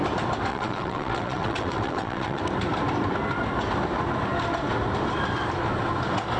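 Open passenger cars of a zoo ride train running along the track: a steady running noise with many small clicks and clacks from the wheels on the rails.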